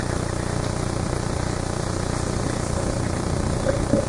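Steady low hum with a faint even hiss underneath, unchanging and with no distinct sound events.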